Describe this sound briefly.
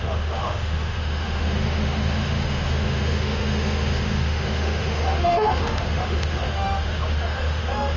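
Cruise ship's diesel engines running with a steady low drone, with scattered crew voices calling between the boats during mooring.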